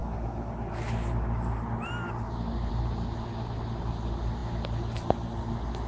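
A kitten gives one short, high mew about two seconds in, over a steady low hum. A sharp click comes a little after five seconds.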